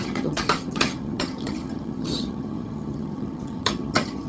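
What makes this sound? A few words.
cutlery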